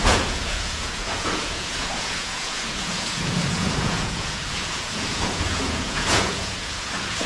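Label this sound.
hiss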